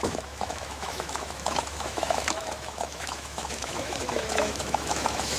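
Horses' hooves clip-clopping at a walk on a dirt-and-gravel track, in uneven, overlapping hoofbeats.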